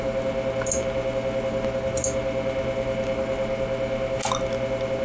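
A few faint computer mouse clicks over near-silent room tone with a faint steady hum; the most distinct click comes about four seconds in.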